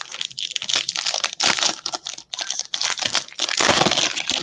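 Foil wrapper of a 2022 Bowman baseball card pack being torn open and crinkled by hand. There are two louder rips, about one and a half seconds in and near the end.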